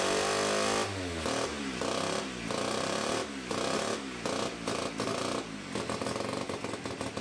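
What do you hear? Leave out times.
Freshly rebuilt 294cc Sachs KC27 single-rotor Wankel (rotary) motorcycle engine running on a garage floor.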